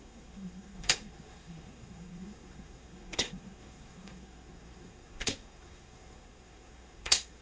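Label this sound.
playing card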